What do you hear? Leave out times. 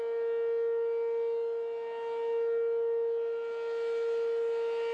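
ASC RM-127 tornado siren sounding its steady Alert signal.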